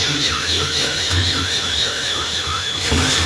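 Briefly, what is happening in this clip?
Cordless drill with a twist bit boring through a pine board: a steady motor whine that wavers quickly in pitch, over a low hum.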